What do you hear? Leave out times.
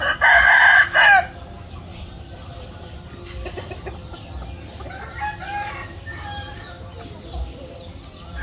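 Roosters crowing.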